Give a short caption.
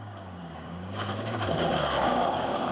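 Rally car engines at full throttle on a stage, the pitch climbing with each gear and falling back on gear changes and lifts as the cars pass.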